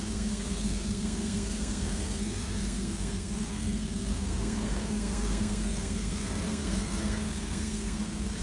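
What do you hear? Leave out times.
Compressed-air gravity-feed paint spray gun hissing steadily as it sprays paint onto a car body, over a steady low hum.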